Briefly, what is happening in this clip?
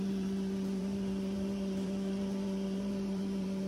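A steady low machine hum.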